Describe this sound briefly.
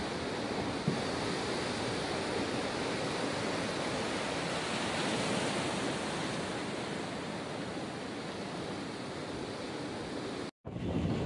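Cyclone-driven storm surf breaking and churning against a rocky shore: a steady rush of water and spray mixed with wind.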